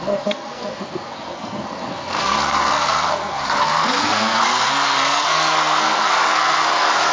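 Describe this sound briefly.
Trial jeep's engine working as it climbs a rocky slope.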